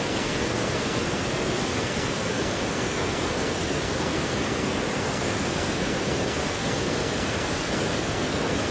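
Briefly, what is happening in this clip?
Steady roar of Niagara Falls: an even, unbroken rushing of falling water.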